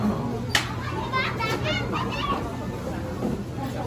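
A young child whining in a high, wavering voice, with a single sharp click under a second in and a steady low hum underneath.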